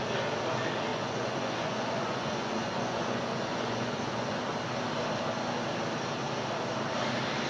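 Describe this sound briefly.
Steady, loud machinery noise of a running sawdust-fired biomass steam boiler plant: a dense constant noise with a low hum underneath and no breaks or impacts.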